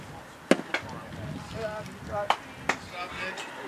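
A pitched baseball smacking into the catcher's mitt: one sharp, loud pop a little under a second in, then a lighter knock just after. Two more sharp knocks come later, amid scattered voices.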